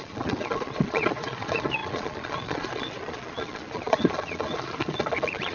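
A group of ducklings peeping in short high chirps, over a steady patter of small taps and scrabbling on a stainless steel bowl as they move about in it.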